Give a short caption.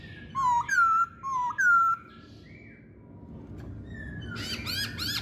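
Caged black-throated laughingthrush (poksay hongkong) singing.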